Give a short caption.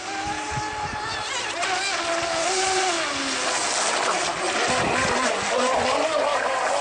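Radio-controlled speedboat running at speed.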